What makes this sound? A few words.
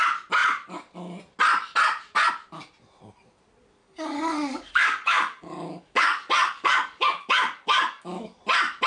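dog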